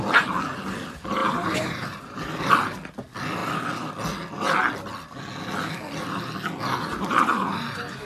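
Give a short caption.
Several Entlebucher Sennenhund puppies growling in play as they tug at a rope toy together, the growls running on in rough stretches with short breaks.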